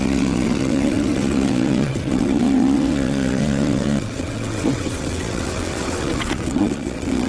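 Two-stroke dirt bike engine running under throttle, recorded on board while riding a trail. The engine note climbs for a couple of seconds, drops sharply about three and a half seconds in, and then keeps running.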